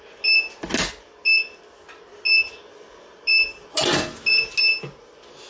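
Heat press timer beeping, short high beeps about once a second with the last two close together, signalling the end of the press time. Two loud noisy bursts break in, one about half a second in and a louder one about four seconds in, as the swing-away heat press is opened.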